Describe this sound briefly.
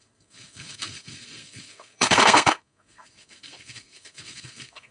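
A small paint roller spreading wallpaper paste on a wall makes a soft, wet rolling noise.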